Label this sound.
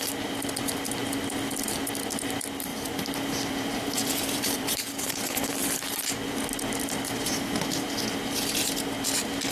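plastic toy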